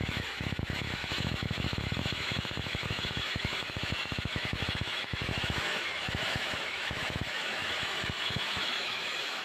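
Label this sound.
hammer drill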